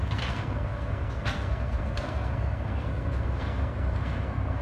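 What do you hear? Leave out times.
After a moment of silence, a vehicle engine runs steadily with a low rumble.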